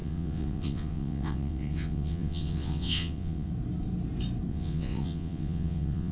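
Market food-stall ambience: a steady low hum with scattered light clinks and taps of bowls, spoons and utensils.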